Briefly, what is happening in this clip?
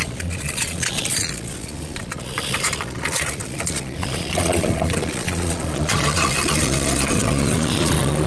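Car door latch clicks and rattles as the door is opened, over a steady low rumble.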